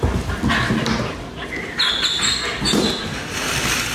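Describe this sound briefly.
German Shepherd moving about on a laminate floor, claws clicking and scrabbling many times.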